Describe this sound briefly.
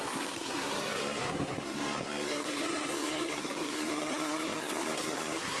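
Four-wheeler (ATV) engine running under load across rough ground, its pitch repeatedly rising and falling as the throttle is worked, with a few brief knocks along the way.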